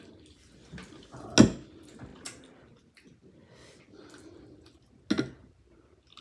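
Metal spoon and fork clicking against steamed clam shells and a glass bowl, with two sharp clinks, then wet eating sounds near the end as a clam is taken into the mouth and chewed.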